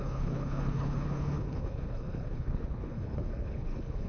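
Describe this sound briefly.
Kawasaki Versys 650's parallel-twin engine running while under way, under heavy wind rush on the microphone.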